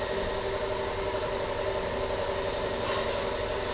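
Steady mechanical background hum with a few constant tones and an even hiss, unchanging throughout.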